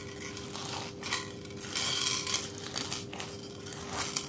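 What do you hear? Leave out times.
Slime packed with foam and plastic beads being squeezed, pressed and stretched by hand, giving irregular bursts of crackling and squishing, with beads clicking against a glass dish.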